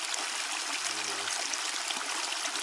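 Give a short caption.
Small creek running over rocks in a little cascade: a steady rush of water.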